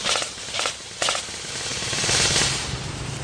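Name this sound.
airsoft gun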